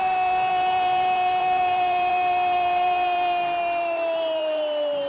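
A football commentator's long drawn-out "Goool!" cry, one loud held note that slowly falls in pitch over its last few seconds.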